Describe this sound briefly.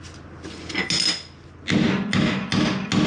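Hammer striking a seized, rusted rear lower control arm bolt on a Jeep Wrangler to drive it loose: a quick run of about eight evenly spaced metal-on-metal blows.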